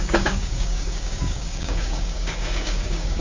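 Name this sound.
engine cover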